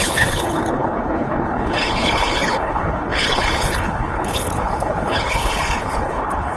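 Fishing reel drag buzzing in repeated short spurts as a large fish pulls line off against it.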